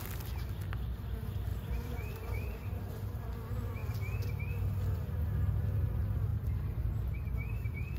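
A colony of honeybees buzzing steadily around an open hive as a bee-covered brood frame is held up.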